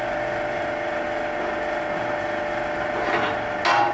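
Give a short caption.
A machine hums steadily.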